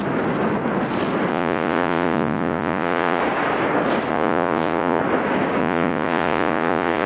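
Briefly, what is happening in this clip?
Steady wind rush on a motorcycle-mounted microphone while riding, with a Yamaha XTZ 750 Super Ténéré's parallel-twin engine running underneath.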